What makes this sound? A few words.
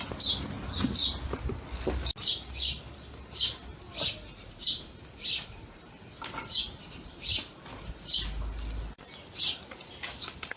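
bird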